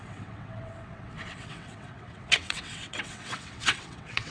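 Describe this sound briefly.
Pages of a thin-paper notebook turned by hand.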